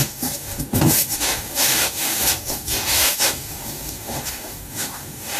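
Clothes and soft items rustling and rubbing as they are pushed into a cardboard box, with one short knock about half a second in.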